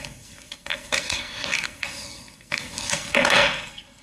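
Small metallic clicks of needle-nose pliers gripping and bending a solid copper wire into a ring. About three seconds in there is a louder, brief clatter as the pliers are set down on the wooden board.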